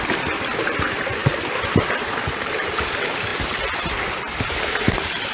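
Steady rush of a rocky forest stream, with a few sharp knocks over it. The loudest knock comes near the end.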